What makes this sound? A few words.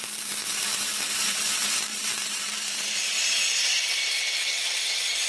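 welder and angle grinder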